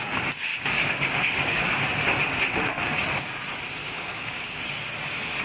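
Conveyor belts and an automatic rigid-box pressing machine running: a steady mechanical hiss and rumble that dips briefly about half a second in and again near the end.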